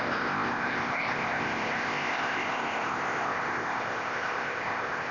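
Airbus A320 twin jet engines at takeoff thrust during the takeoff roll and rotation: a steady rushing jet noise.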